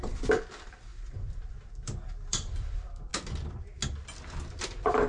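Gloved hands handling a bundle of white electrical wires and pulling zip ties tight around it: scattered clicks, rustles and knocks, with a louder one near the end.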